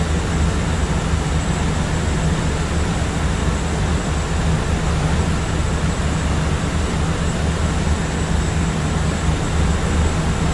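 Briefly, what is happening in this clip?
Airplane cabin noise in flight: a steady, even drone of engine and rushing air, heaviest in the low rumble, with a thin high whine on top.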